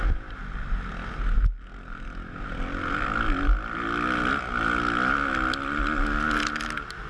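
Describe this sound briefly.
Motocross bike engine heard from the bike itself, revving up and dropping back again and again as the rider accelerates out of corners, shifts and closes the throttle.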